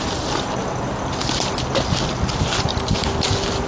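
Footsteps on dry fallen leaves, an irregular run of crackles and rustles starting about a second in.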